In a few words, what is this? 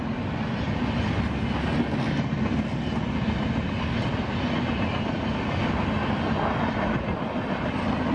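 diesel train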